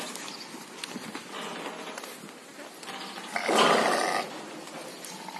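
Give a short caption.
Sheep in a farmyard.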